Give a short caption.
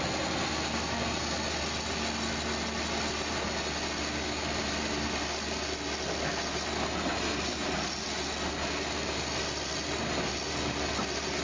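Caterpillar 320D2 hydraulic excavator working on loose crushed rock: the diesel engine runs steadily under a dense clatter of steel track links and grinding stone.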